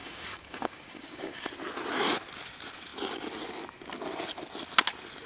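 Ice skate blades scraping and carving across rough outdoor ice, with one longer, louder scrape about one and a half seconds in. Several sharp clicks are scattered through it, the loudest about four and a half seconds in.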